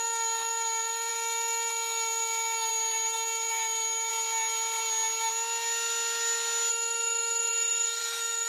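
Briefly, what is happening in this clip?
Handheld rotary tool with a grinding stone bit running at a steady high whine as it grinds weld built up on the cutting jaws of lineman's pliers.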